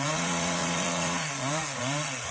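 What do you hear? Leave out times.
Husqvarna 365 Special two-stroke chainsaw ripping lengthwise through a teak log at full throttle, its engine pitch dipping and recovering again and again as the chain loads up in the cut.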